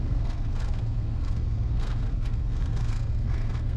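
Vehicle driving on a rough unsealed dirt road, heard from inside the cabin: a steady low rumble of tyres and running gear, with short rattles and knocks a few times a second as the car shakes over the rough surface.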